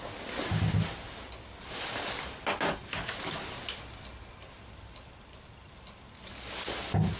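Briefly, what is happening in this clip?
Handling noise: clothing rustling and several scattered knocks and clicks as gear is moved about on a table and a camera is picked up.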